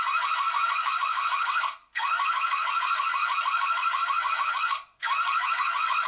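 Built-in siren of an Imilab EC3 Lite outdoor Wi-Fi security camera sounding its alarm. It plays three loud blasts of about three seconds each, with brief breaks between them. Each blast is a fast train of short rising chirps.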